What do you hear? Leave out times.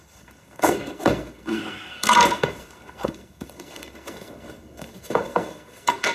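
Scissors slitting the packing tape on a cardboard box.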